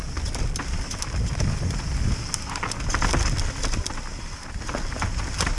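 Mountain bike riding down a rough dirt trail: tyres running over rocks and roots, and the bike rattling with many quick knocks over a steady low rumble.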